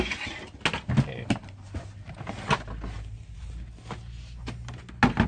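Scattered knocks and clatter from handling a green plastic General Electric record player as it is lifted out of a cardboard box. Two of the knocks come close together near the end, and a low steady hum runs underneath.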